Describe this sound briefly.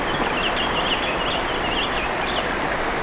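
Steady outdoor rushing noise of stream water and wind.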